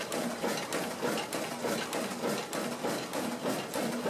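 Old Ruston Hornsby stationary diesel engine running, its valve gear (rocker levers and cam rollers) clacking in a steady metallic rhythm of about three beats a second.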